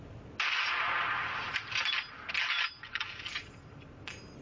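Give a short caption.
Small hard plastic objects, earbuds and their charging cases, clicking and clattering in repeated short bursts, with a few light metallic ringing notes.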